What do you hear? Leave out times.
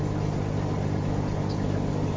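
Aquarium pump running: a steady low hum with water running through the tank.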